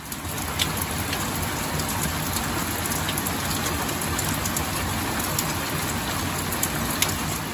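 Steady spring rain falling, with a few sharp drops ticking close by now and then. It fades in at the very start.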